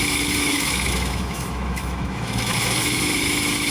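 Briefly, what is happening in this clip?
Buggy-mounted olive trunk shaker's engine running hard in two bursts of shaking.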